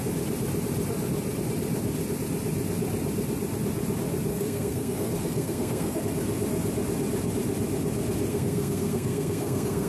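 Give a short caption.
Seed-cleaning machinery running steadily: a constant mechanical hum with an even hiss over it, unchanging throughout.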